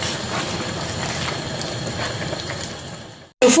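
Creamy tomato sauce simmering in a pan: a faint steady hiss with a few soft ticks, which cuts off about three and a half seconds in.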